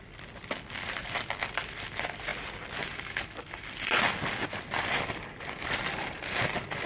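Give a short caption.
Plastic bubble wrap being unwrapped and handled, crinkling and rustling.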